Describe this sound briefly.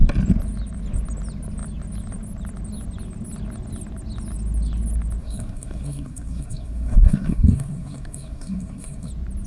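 Blue tit nestlings begging in a nest box: a continuous, rapid, very high-pitched cheeping, broken by a few knocks.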